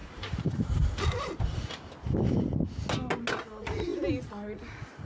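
Handheld camera being jostled while carried: irregular rumbling thumps of handling noise, a few sharp clicks about three seconds in, and brief bits of voices.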